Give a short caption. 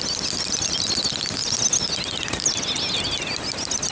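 Chorus of many male great snipes singing at their lek: overlapping rapid, high-pitched clicking and twittering songs.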